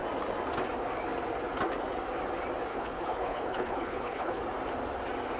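Cab noise of a Fortschritt E-series self-propelled windrower mowing: the engine runs at working speed while the header's reciprocating cutter-bar knife clatters steadily, with a couple of sharp clicks about a half and one and a half seconds in.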